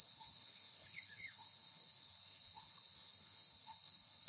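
Loud, steady, high-pitched drone of insects, with a short call repeating about once a second and a couple of brief chirps about a second in.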